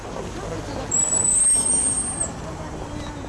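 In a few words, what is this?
brake squeal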